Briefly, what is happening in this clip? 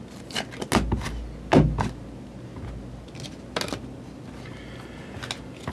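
Trading cards being handled and set down one at a time onto a stack.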